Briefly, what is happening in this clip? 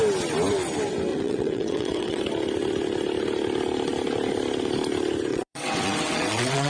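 Chainsaw running while cutting a fallen tree trunk.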